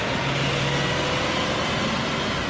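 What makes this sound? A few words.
bus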